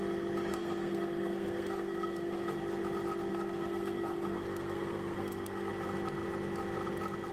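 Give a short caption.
Coal forge running under forced air: a steady electric-blower hum with rushing air and fire, unchanging throughout.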